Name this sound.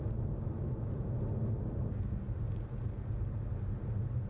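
car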